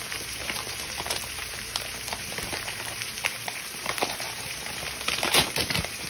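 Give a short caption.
Corn kernels frying in butter in a skillet: a steady sizzle with scattered crackling pops.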